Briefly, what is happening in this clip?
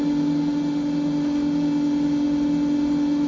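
A spindle machine works a bore in a part clamped in a fixture.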